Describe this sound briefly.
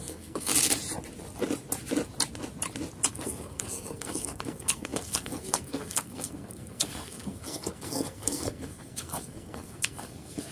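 Close-up eating sounds.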